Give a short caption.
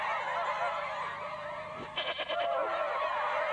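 A chorus of many overlapping, high, wavering cries with a honking quality, from the soundtrack of a Nissin Cup Noodles commercial.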